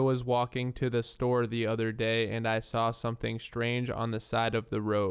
Speech > Solo speech
A male speech sample
Voice, Male, Speech